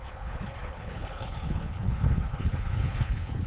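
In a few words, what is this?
semi truck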